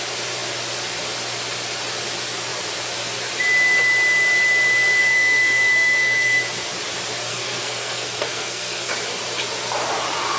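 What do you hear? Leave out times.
Steady hiss of workshop background noise with a faint low hum.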